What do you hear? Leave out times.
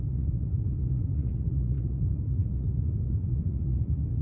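Airbus A330-300 cabin noise heard from a window seat in flight: a steady, loud, low rumble of engines and airflow, with a few faint ticks.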